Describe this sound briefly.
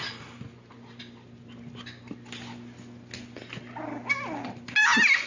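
Two Pomeranians squabbling over a dog bed: growls and short snarling outbursts.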